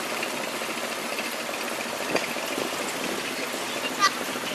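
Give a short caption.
Street traffic: small motorcycles and motorcycle-sidecar tricycles running and passing close by, with indistinct voices in the background.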